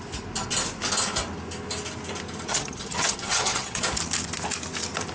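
Irregular light clicks, taps and scratches of a kitten playing alone with a small toy on the floor of a wire cage, busiest near the middle and end.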